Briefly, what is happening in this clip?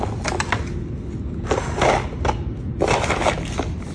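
Hard plastic bento box being handled: irregular sharp clicks, taps and short rustles as the lid is opened and tiny miniature bottles are set down in its clear plastic compartments, over a steady low hum.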